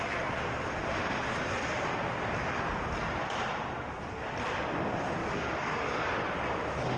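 Ice hockey practice on a rink: skate blades scraping and carving on the ice, sticks and pucks clattering, and players' voices echoing in the arena. A sharp crack, like a puck strike, about halfway.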